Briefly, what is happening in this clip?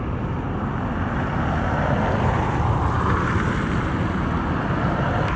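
Road traffic going by, with a steady low rumble of wind on the microphone.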